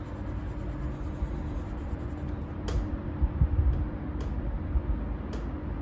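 Colored pencil shading on paper, a soft scratching, followed by a few sharp clicks from about halfway in as pencils are set down and picked up on a wooden table.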